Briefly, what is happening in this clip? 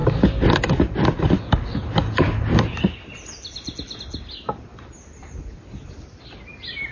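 Thin rolled dough being pressed and gathered into a metal baking tray by hand.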